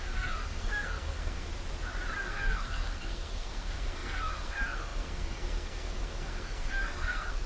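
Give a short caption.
Crows cawing repeatedly in short bursts over a low steady rumble.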